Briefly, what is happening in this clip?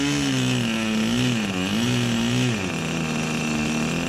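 O.S. Max 25 FP two-stroke glow-plug model aeroplane engine catching almost at once on an electric starter and running loudly.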